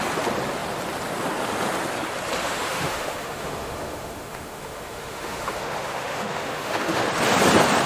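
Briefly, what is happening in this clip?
Steady rushing of sea water and wind on the microphone from a moving boat, with no engine tone standing out.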